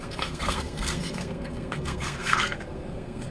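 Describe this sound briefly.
Packaging being handled by hand: paper and tissue wrapping rustling and tearing, with scattered light clicks and taps, over a steady low hum.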